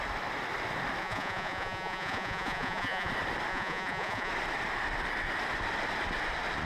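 Steady rush of a mountain creek. Near the end a cow starts a low moo that rises in pitch.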